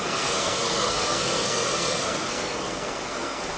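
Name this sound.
welding torch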